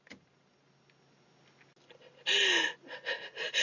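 A woman sobbing: after about two seconds of quiet, a sudden gasping cry halfway through, followed by shorter breathy sobs.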